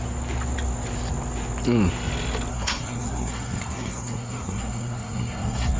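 Steady, high-pitched drone of insects. About one and a half seconds in there is one short falling voice sound, and a few light clicks.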